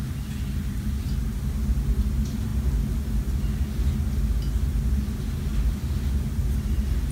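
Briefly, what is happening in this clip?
A steady low background hum with no distinct events.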